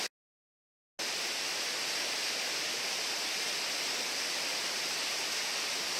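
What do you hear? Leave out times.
Whitewater churning through a river hole, a steady rushing roar of foaming water.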